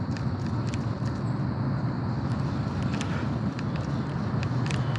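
Steady low rumble with light, irregular clicks, about two or three a second, from handling a baitcasting rod and reel while working a topwater frog lure.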